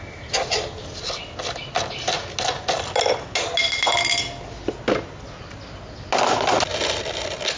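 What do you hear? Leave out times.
Metal clinks, taps and scrapes of an old, rusty electric table fan being taken apart by hand, in irregular clusters with short pauses between.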